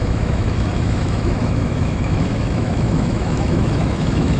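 Eicher tractor's diesel engine running steadily while pulling a heavy load of sugarcane, a low even drone.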